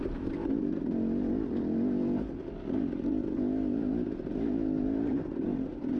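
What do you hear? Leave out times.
Off-road dirt bike engine running loud, its revs rising and falling with constant throttle changes and brief drops off the gas, with some clatter from the bike over rough rock.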